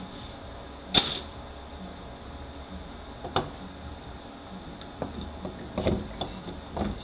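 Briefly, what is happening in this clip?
Handheld power ratchet run in short bursts, each whir falling in pitch as it winds down, backing out the valve-body bolts of a Toyota U660E automatic transmission.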